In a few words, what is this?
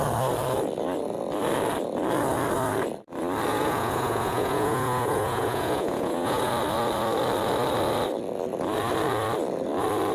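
chainsaw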